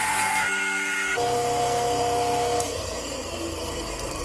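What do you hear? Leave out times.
Small bench grinder running, with a wooden handle held against its wheel, giving a steady motor hum and a rubbing, grinding noise.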